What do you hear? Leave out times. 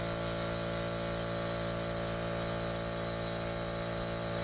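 Craftsman 1.5 hp 3-gallon air compressor running steadily as it pumps up its tank toward the 120 psi cut-off.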